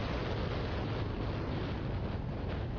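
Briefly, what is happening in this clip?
Wind buffeting the microphone of a moving motorcycle at road speed: a loud, steady rush of noise, heaviest in the low end, with no distinct engine note standing out.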